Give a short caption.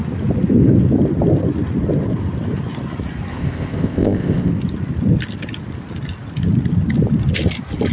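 Bicycle ride heard on the rider's microphone: an uneven, gusty low rumble of wind and road noise.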